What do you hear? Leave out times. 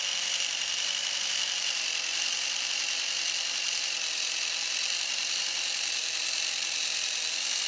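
Small electric motor driving a 3D-printed plastic gearbox and rear axle of a 1/24 scale RC car, running steadily with a high whine of motor and gears.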